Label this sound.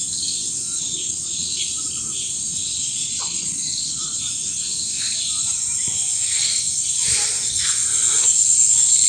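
insects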